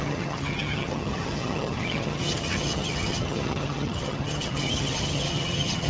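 Wind buffeting the microphone over small waves washing against jetty rocks, a steady rushing noise.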